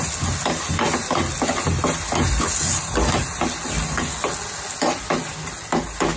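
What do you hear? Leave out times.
A steel spoon stirring cream into onion-tomato masala in a steel pan, clinking and scraping against the pan in irregular sharp clicks.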